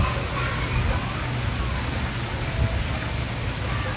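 Wind buffeting a phone's microphone outdoors: a steady low rumble with a hiss over it.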